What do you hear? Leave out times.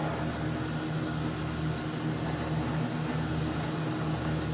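A steady low mechanical hum, pulsing slowly in the low end.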